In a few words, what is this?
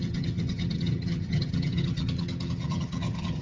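V8 engine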